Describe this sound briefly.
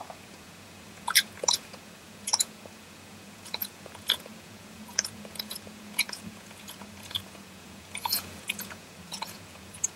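A pug licking and nibbling at itself, heard as faint, scattered wet clicks and smacks.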